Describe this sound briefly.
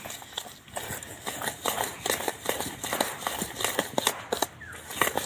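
Metal spoon stirring semolina into an egg-and-sugar batter in a stainless-steel bowl.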